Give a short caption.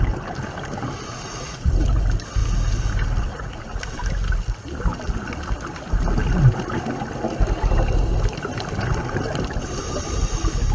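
Underwater sound picked up by a diving camera on a scuba dive.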